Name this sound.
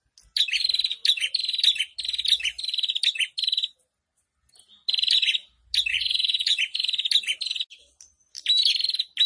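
songbird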